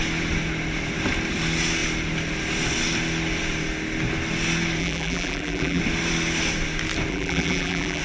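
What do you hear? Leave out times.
Motorboat engine running steadily under wind and rushing spray as the open boat pounds through choppy water. Sharp slaps come as the hull hits waves.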